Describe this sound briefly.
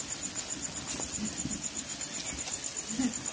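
Sugar syrup boiling vigorously around rosogolla (chhena) balls in a wide pan, a steady bubbling.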